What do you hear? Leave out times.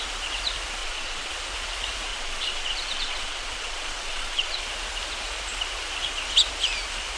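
A flock of American goldfinches twittering at a feeder: many short, high chirps run on without a break over a steady outdoor hiss.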